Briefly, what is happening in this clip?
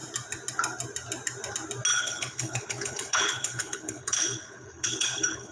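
Metal fork whisking a raw egg in a glass bowl.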